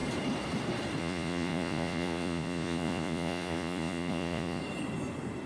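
Empty two-deck car-transporter freight wagons rolling past on the rails, a dense steady rumble with a faint steady high ringing tone above it. The noise eases off near the end as the last wagon goes by.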